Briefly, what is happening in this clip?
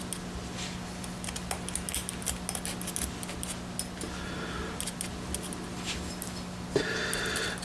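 Scattered light metallic clicks and ticks from handling a Kel-Tec P3AT's pistol slide while oiling it from a needle-tip oiler bottle, with a couple of brief soft rustles, over a faint steady hum.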